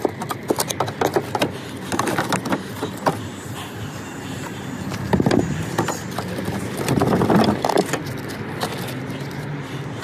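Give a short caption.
Gloved hands working lead step flashing against brickwork: irregular scrapes, taps and knocks of the soft sheet lead on brick and roof tiles, with a few sharper knocks scattered through.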